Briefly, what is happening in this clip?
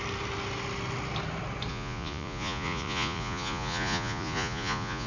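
Diesel engine of heavy construction machinery running steadily.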